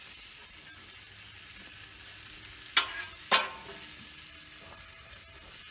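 Shaved steak, peppers and onions sizzling steadily on a Blackstone flat-top griddle, with two sharp clanks of metal spatulas against the steel griddle about two and a half and three and a half seconds in.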